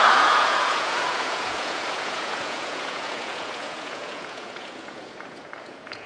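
Arena audience applauding a won point in a table tennis match; the clapping is loudest at first and dies away over several seconds. A few faint clicks come near the end.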